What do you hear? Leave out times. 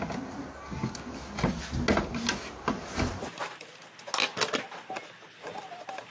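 Screwdriver working screws in the plastic cabinet of a Toshiba RT-SX26 cassette player: scattered clicks and knocks of metal on hard plastic.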